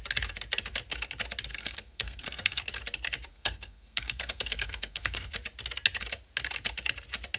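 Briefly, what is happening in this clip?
Fast, continuous typing on a Keychron K3 low-profile mechanical keyboard fitted with Gateron low-profile optical linear white switches: a dense, unbroken run of keystroke clicks.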